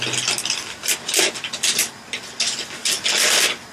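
A paper bag being pulled open and handled, with scattered crinkling and rustling and the loudest rustle about three and a half seconds in.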